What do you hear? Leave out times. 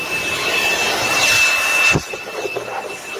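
Power grinder working fiberglass.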